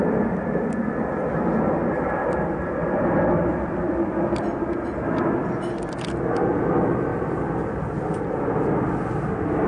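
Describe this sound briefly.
Boeing 747-436's four Rolls-Royce RB211 turbofan engines at climb power as the jet climbs away after take-off.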